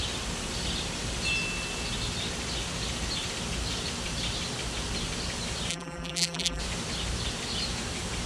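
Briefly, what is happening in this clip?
A flock of small birds chirping continuously, with many short overlapping chirps, over a steady background hiss and low rumble.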